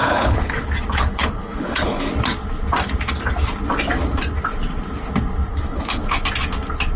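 Scattered small clicks and knocks of hands working among a bilge pump's hose fittings and wiring, with a low steady rumble underneath.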